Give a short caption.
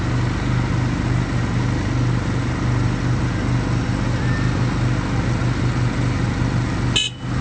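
ATV engine running steadily while riding.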